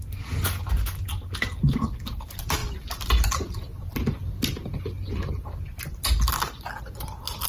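Boiled crawfish being peeled and eaten close to the microphone: irregular small cracks and snaps of the shells, with chewing and mouth sounds.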